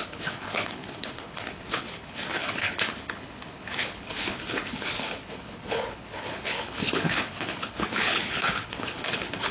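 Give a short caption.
A cardboard puzzle box being opened and its card insert slid out and handled, giving irregular rustling, scraping and sharp clicks of card and paper.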